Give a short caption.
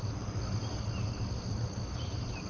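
Steady high drone of insects over a low, steady rumble.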